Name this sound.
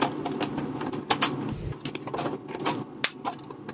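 mounting bracket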